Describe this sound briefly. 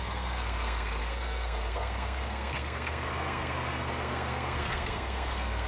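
Caterpillar D7G bulldozer's six-cylinder diesel engine running hard under load as the dozer pushes earth and rock, with scattered knocks and clanks from the steel tracks and stones.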